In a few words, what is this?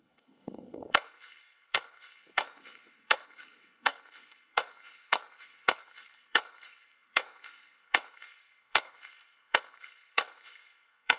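pistol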